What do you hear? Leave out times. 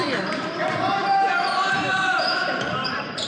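A basketball dribbling and bouncing on a hardwood gym floor during play, with indistinct voices of players and spectators calling out throughout, echoing in a large gymnasium.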